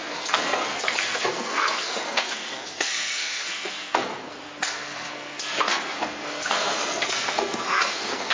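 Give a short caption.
Thermoform fill-seal packaging machine (OPACK QT 1008) running through its cycle.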